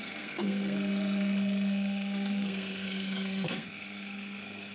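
Paper dona and plate-making press machine working through a pressing cycle: a clunk about half a second in, then a steady motor hum for about three seconds, another clunk, and quieter running after it.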